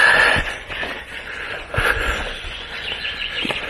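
Footsteps on a forest dirt path, with birds calling in the background.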